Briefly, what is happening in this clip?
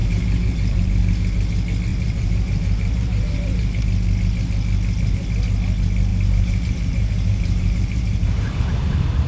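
Ford Gran Torino's engine idling with a steady low rumble.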